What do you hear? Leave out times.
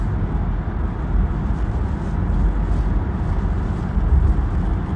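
Steady low rumble of a car on the move, heard from inside the cabin through a phone microphone.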